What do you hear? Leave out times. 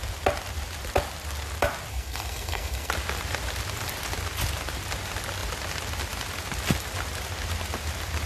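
Sharp wooden knocks of a pole being rammed down by hand into the forest floor to set shelter stakes.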